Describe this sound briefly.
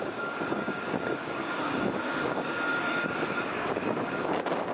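Nottingham Express Transit Alstom Citadis tram running past close by along the platform: wheels rumbling on the rails, with a steady high-pitched whine for most of its passing.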